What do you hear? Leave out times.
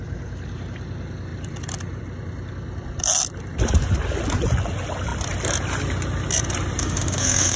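Scraping and sloshing water noise as an angler wades in the shallows, working a heavy overhead reel against a hooked shark.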